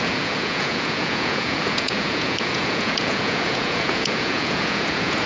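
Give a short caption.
Footsteps of shoes on the wooden ties of a railway trestle.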